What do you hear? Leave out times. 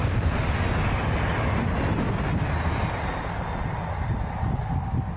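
Train passing: a steady, loud rush of wheels on rail over a low rumble.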